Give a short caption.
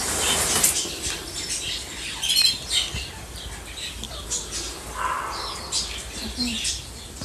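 Small birds chirping, with short high chirps repeating throughout.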